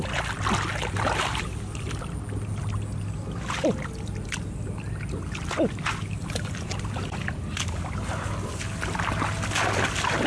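Hands sloshing and splashing through shallow muddy floodwater while feeling for frogs, with two brief falling squeaks about three and a half and five and a half seconds in.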